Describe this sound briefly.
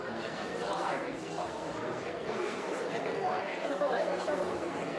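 Many people chatting at once, overlapping conversations of a congregation gathered in the pews with no single voice standing out.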